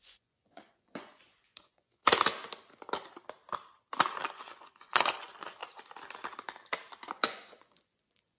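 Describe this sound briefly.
Hands handling small plastic makeup containers.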